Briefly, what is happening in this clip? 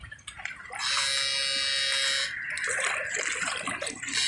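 High-pitched electric buzz from a battery-powered backpack electrofishing unit, coming on in bursts as current is sent into the water through its poles.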